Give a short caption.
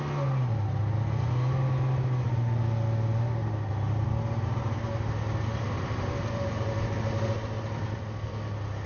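Snowmobile engine running under way, a steady drone whose pitch dips and rises a few times as the throttle eases and opens again.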